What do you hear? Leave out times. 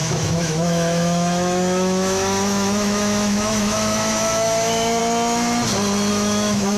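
Renault Clio Cup race car's four-cylinder engine heard from inside the cockpit at racing speed.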